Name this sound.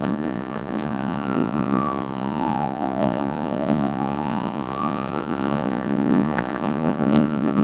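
ambulance siren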